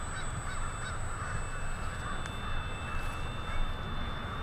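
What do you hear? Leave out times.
Wind rumbling on the microphone while a small electric RC airplane flies overhead, its motor and propeller giving a faint, steady high-pitched whine.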